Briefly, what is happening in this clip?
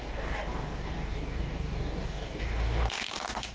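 A car tyre rolling slowly over small plastic objects on paving stones and crushing them one after another.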